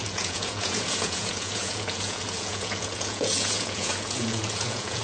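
Half-boiled chicken pieces frying with a steady sizzle in a non-stick wok, while a metal spatula knocks and scrapes against the pan a few times, most sharply about three seconds in.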